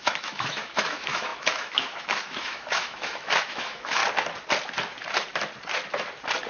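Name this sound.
liquid sloshing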